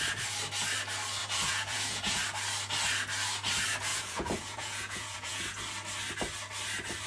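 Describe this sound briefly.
Steel axe head being wet-sanded by hand on wet-and-dry sandpaper with water.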